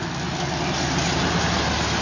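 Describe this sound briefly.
Car engines and exhausts running as cars drive past on a street.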